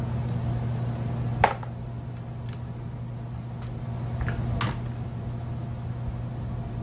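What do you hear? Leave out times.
Metal hand tools clinking and knocking against a brush cutter's engine parts as it is taken apart. About nine sharp, separate clinks are spread out.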